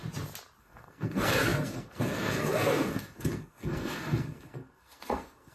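A hard-shell suitcase being handled and shifted on the floor: two long rasping strokes in the first half, then lighter knocks and rubs.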